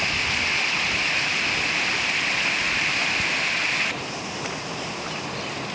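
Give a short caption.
Muddy river floodwater rushing and churning in a steady torrent.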